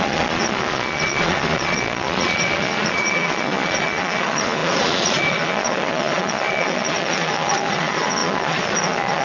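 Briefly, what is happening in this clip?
Steady rain falling.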